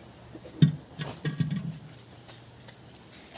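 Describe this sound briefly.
Insects keep up a steady high-pitched drone, while workers shift sacks and plastic containers in the cargo box of a truck.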